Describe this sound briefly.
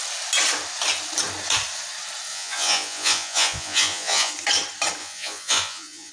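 A utensil stirring and scraping in a metal cooking pot of food on the stove, with sharp clanks against the pot, some much louder than others.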